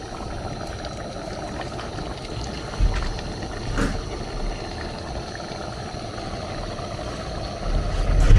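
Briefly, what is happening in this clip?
Steady rushing hiss of a pot of egusi soup cooking on a burner.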